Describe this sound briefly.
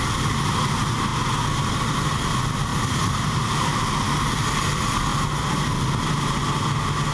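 Steady drone of a propeller aircraft's engine heard inside the cabin, mixed with wind rushing past the open jump door.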